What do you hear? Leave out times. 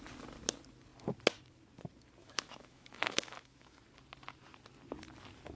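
Fabric rustling and handling noises as a winter vest is fitted onto a dog, with scattered sharp clicks throughout.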